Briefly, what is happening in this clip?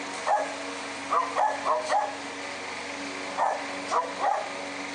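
A dog barking over and over in irregular runs of short barks, over the steady hum of a lawn mower engine running.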